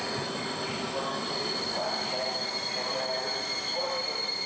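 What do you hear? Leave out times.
Passenger train coaches rolling along the platform track, their wheels squealing on the rails. A steady high-pitched whine runs throughout, with shorter, lower squeals coming and going.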